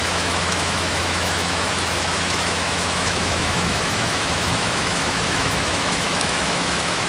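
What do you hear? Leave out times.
Steady rain.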